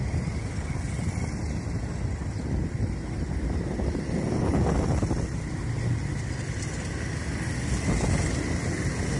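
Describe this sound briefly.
GEU-40 diesel-electric locomotive running under power as it hauls a departing express train, with a steady low rumble.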